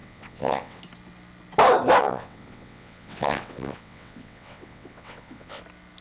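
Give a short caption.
A young soft-coated wheaten terrier barking.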